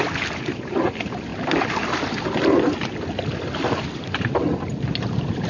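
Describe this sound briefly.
Sea water slapping and splashing against the side of a small fishing boat as a gill net holding small fish is hauled aboard, with wind buffeting the microphone. A few short splashes and knocks come and go.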